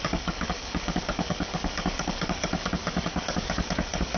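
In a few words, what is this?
computer mouse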